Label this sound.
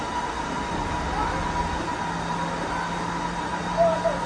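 background noise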